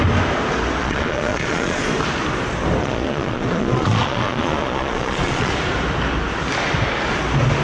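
Hockey game play in a large hall: steady rink noise with indistinct shouting and a few sharp knocks and thumps of play against the boards, the loudest about three and a half seconds in.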